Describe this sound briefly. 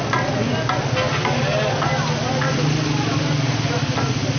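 Chicken pieces sizzling and frying on a large hot tawa griddle where liquid has been poured on.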